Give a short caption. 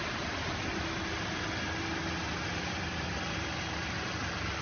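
Heavy-haul truck diesel engines running steadily.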